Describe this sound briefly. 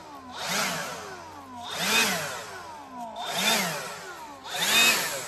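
Handheld leaf blower running, blowing ash off a car's bodywork.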